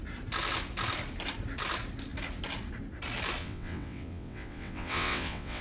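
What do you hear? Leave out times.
Many camera shutters clicking in irregular bursts and quick runs, as from a crowd of press photographers.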